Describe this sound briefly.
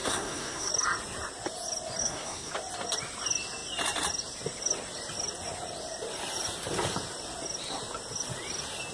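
Forest ambience: insects chirping in a steady, even pulse, with scattered short bird chirps and occasional sharp clicks.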